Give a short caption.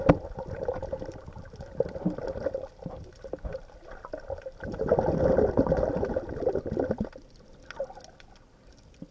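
Underwater breathing.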